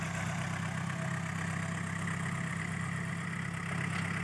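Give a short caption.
Engine of a homemade farm truck running steadily while the truck is stuck in deep mud.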